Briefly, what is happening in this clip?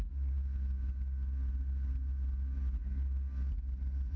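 Yamaha GP1300R jet ski's two-stroke triple running hard across choppy water, a loud steady low rumble heard through a camera mounted on the hull.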